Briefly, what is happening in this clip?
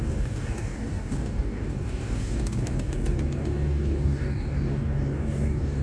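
A car driving, heard from inside through a dashboard camera: steady engine and road noise whose low hum swells and eases as the car speeds up and slows.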